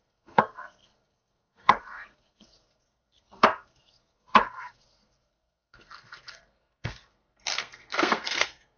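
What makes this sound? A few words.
knife chopping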